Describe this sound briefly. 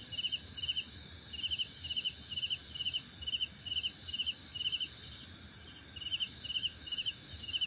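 Night chorus of crickets and other insects.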